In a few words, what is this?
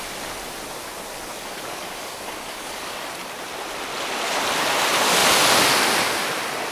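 ocean waves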